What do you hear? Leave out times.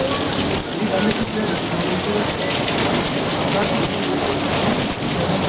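Heavy rain falling on stone steps and paving, a steady, dense hiss of drops with no break.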